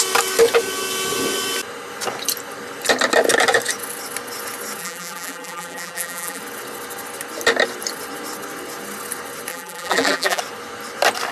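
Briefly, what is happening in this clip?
Metal vise parts being handled on a workbench: repeated clicks and knocks of parts and tools.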